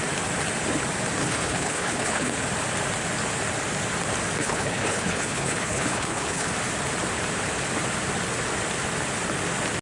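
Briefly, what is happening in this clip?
Steady rain falling, with scattered sharp drips and taps throughout.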